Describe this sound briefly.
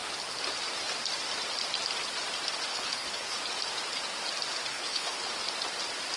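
Steady rain falling on a wet street: an even hiss with many small drop ticks scattered through it.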